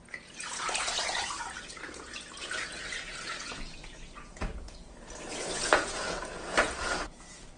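Water sloshing and spattering as an O-Cedar EasyWring spin mop head is worked in its bucket and spun in the foot-pedal wringer, wringing out the excess water. The sound comes in two noisy stretches, the second louder, with a few sharp knocks in it.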